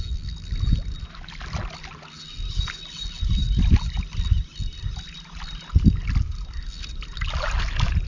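Shallow river water sloshing around the feet of a wading angler, with irregular low rumbles and a louder splash near the end.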